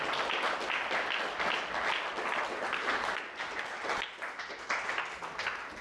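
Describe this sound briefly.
Audience applauding.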